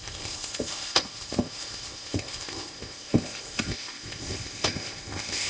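Onion and carrot sizzling in vegetable oil in a frying pan, stirred with a wooden spatula that knocks lightly against the pan several times. The sizzle grows louder near the end.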